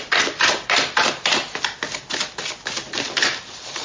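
A deck of oracle cards being shuffled by hand: a run of sharp papery clicks and slaps, several a second, thinning out and stopping shortly before the end.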